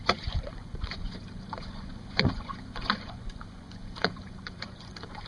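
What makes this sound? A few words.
water lapping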